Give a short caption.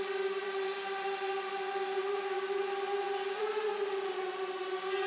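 Small quadcopter's electric motors and propellers whining steadily as it hovers and flies.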